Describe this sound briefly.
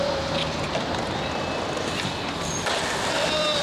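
Skateboard wheels rolling over concrete pavement in a steady rush, with city traffic and a vehicle engine humming underneath.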